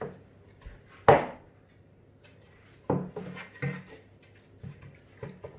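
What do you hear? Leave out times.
Plywood panels of a subwoofer cabinet knocking and clattering as they are fitted by hand.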